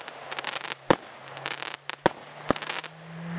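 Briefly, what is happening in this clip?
Majestic Fireworks 'Action Zone' 24-shot firework cake firing.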